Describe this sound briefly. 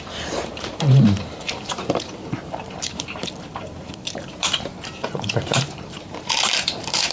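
Close-up eating sounds: chewing and biting of food.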